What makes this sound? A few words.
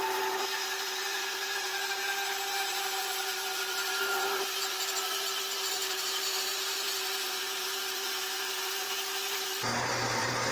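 bandsaw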